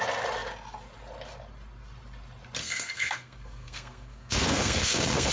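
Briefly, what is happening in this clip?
Sandpaper on a hand sanding block rubbed back and forth over a car door panel in quick, even strokes: final blocking of the bodywork before primer.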